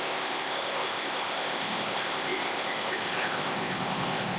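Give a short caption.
DMG Mori Seiki DMU 50 five-axis machining center running with a steady hiss and hum as its axes travel to the home position.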